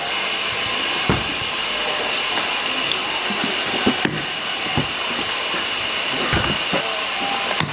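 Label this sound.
knife chop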